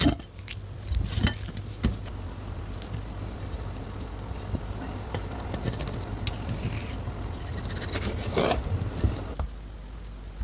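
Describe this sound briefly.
Chef's knife filleting a small whole fish on a plastic cutting board: irregular taps and scrapes of the blade on the board and cutting through the fish.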